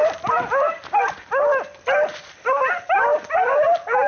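A pack of hounds baying together as they run, several voices overlapping in rapid short arched calls, with a couple of brief lulls.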